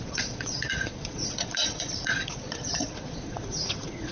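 A spoon clinking against dishes at a table: several sharp, irregular clinks and taps, the loudest a little under two seconds in.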